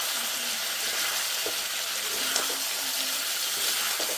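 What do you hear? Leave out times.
Chicken pieces frying and sizzling in a steel kadai while a metal ladle stirs and scrapes them, with short clicks of the ladle against the pan.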